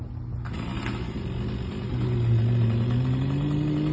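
An engine comes in sharply under a second in and keeps running, its pitch climbing slowly and steadily over the next few seconds.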